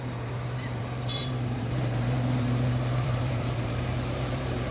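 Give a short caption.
Small two-stroke engine of a backpack power sprayer running steadily at high speed while spraying disinfectant.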